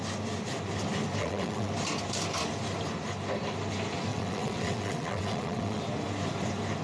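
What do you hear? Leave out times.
Large knife sawing through a loaf of soft white sandwich bread, with several sharp knocks as the blade meets the plastic cutting board.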